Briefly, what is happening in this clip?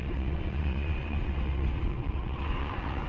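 Driving noise heard inside a moving car's cabin: a steady low engine and road rumble.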